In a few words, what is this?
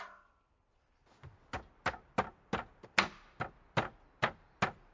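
knocking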